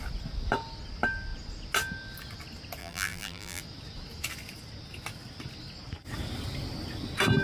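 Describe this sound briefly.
Sharp taps and cracks of eggs being rapped on the rim of an aluminium pot and broken into it, some taps leaving a brief metallic ring.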